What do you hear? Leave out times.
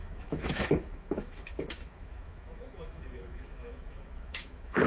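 Handling noises: scattered soft knocks and rustles as a potted geranium and thin plant-support stakes are handled.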